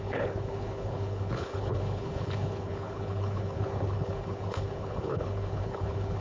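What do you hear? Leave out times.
HO-scale ALCO C-630 model's Tsunami sound decoder playing a low, steady diesel idle through its small speaker, with a few faint clicks scattered through.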